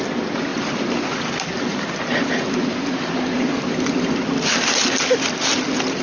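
Dry leaves and sticks crackling as a hand digs and reaches into a hole under a fallen branch. There is one sharp snap about a second in and a burst of crackling about four to five seconds in.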